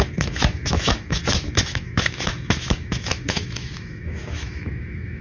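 A deck of Uno game cards being shuffled by hand: a quick run of sharp card snaps, about five or six a second, that dies away about three seconds in.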